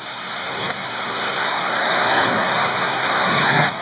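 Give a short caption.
Heavy cloudburst rain pouring down in a thunderstorm, a steady dense hiss of drops hitting the ground and roofs.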